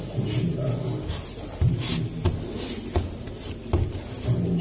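Hands kneading and pressing a ball of shortcrust pastry dough on a floured worktop: soft rubbing with a few dull thumps, the loudest near the end.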